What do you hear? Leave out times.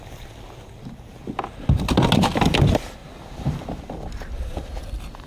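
Handling noise in a plastic kayak as a landed bass is lifted aboard and held.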